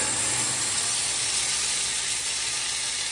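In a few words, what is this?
band saw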